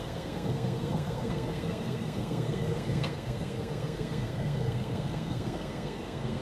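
Factory machinery running steadily, a rumbling hum with a faint whine, with one sharp click about two and a half seconds in.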